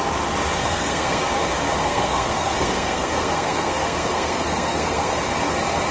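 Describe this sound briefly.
Handheld gas torch burning with a steady hiss while its flame heats a copper pipe joint for soldering.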